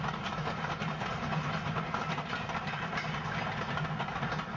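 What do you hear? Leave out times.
Steam-hauled passenger train running on the rails.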